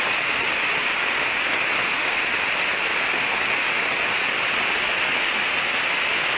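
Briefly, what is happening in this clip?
Steady rain falling on forest foliage: an even, unbroken hiss.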